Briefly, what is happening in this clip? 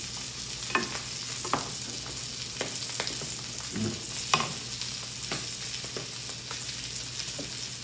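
Salmon fillets frying skin-side down in brown butter in a stainless steel skillet: a steady sizzle with scattered small pops and clicks.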